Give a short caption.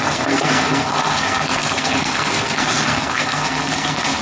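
Pan of chana dal curry simmering and bubbling.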